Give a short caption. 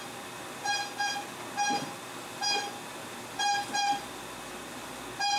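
A horn tooting over and over in short toots, many of them in quick pairs, at an uneven pace.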